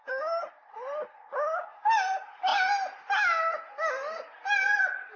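Puppy crying: a rapid series of short whining cries, about two a second, each rising and then falling in pitch. They grow louder through the middle and end with a longer, held cry.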